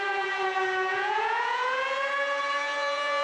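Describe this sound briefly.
Siren wailing in long slow cycles.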